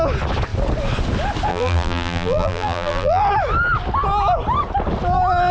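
People running and wading into icy lake water, splashing through the shallows, with repeated shrieks and yelps at the cold. Heavy wind rumble on the microphone runs underneath.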